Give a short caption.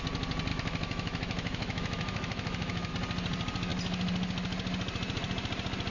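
Eicher 241 tractor's single-cylinder diesel engine running, heard close up from the seat: a steady, rapid, hard chugging beat.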